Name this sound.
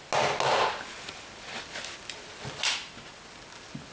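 staple gun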